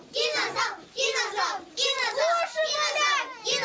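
Children talking in high-pitched voices, one quick phrase after another.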